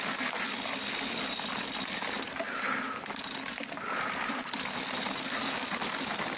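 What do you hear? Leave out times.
A bicycle being ridden over a rough dirt trail.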